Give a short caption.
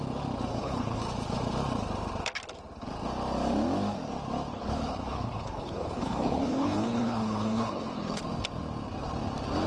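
Dirt bike engine under way, its pitch climbing and falling again and again as the throttle is opened and shut.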